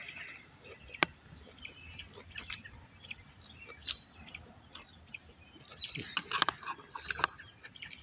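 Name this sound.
bird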